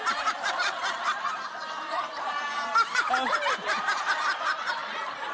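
Several people laughing hard together, many overlapping laughs in quick pulses.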